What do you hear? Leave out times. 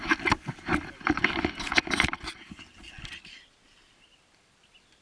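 Close rustling, scraping and knocking of a plastic kayak and gear being handled and pulled through tall grass.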